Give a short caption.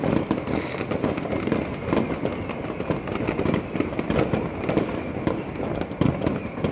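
Many fireworks and firecrackers going off across a town at once: a dense, unbroken crackle of bangs and pops.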